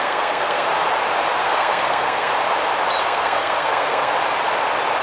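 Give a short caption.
Steady outdoor background hiss, with faint, short, high bird chirps scattered throughout.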